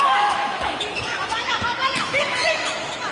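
Indoor volleyball rally: several sharp hits of the ball and short squeaks of sneakers on the court, with voices in the background.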